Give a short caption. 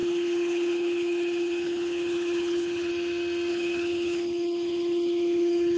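DeWalt shop vacuum running as a dust extractor with a steady, even whine.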